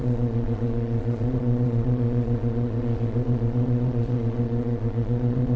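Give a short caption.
Pipe organ holding a steady low cluster of tones that does not change.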